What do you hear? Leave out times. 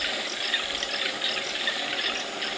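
Rainforest ambience.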